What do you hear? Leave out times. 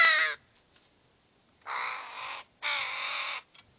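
Fledgling ravens calling: a string of harsh, short caws at irregular intervals.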